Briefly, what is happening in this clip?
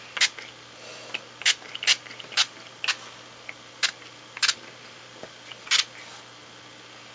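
About ten short hisses from a fine-mist pump spray bottle of surface spray ink, each a quick single spritz, coming at uneven intervals.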